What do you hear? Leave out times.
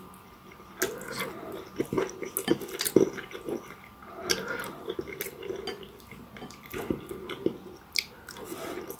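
A person chewing a mouthful of rice and meat close to the microphone, quietly, with many small wet clicks and smacks of the mouth.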